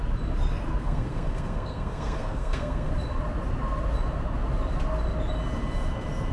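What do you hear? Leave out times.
A MetroLink light rail car in motion, heard from inside: a steady low rumble of wheels on track with scattered sharp clicks and faint high squealing tones.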